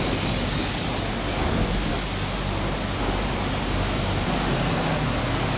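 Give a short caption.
High-pressure water spray from a self-serve car-wash wand hitting a Jeep, a loud steady hiss.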